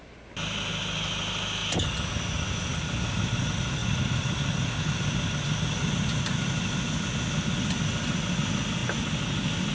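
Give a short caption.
Beef sizzling steadily in a pan over a camp stove.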